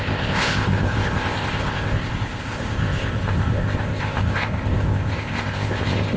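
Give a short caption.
Woodland Mills TF68 PRO PTO-driven wood chipper running off a compact tractor and chipping evergreen branches.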